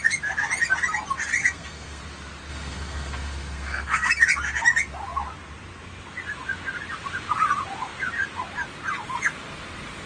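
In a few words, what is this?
lorikeet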